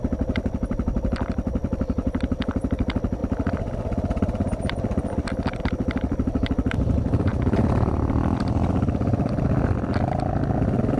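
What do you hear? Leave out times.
Single-cylinder Honda trail bike engine running steadily under the rider on a rocky dirt track, with scattered clicks of stones and the bike knocking over rough ground.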